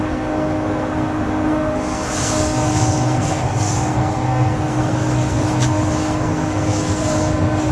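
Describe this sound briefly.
Ice hockey rink sound.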